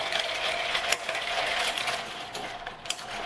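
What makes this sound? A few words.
electric motor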